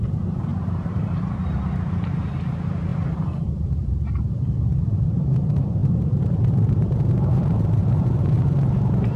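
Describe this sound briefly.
Steady low rumble that fills the whole track.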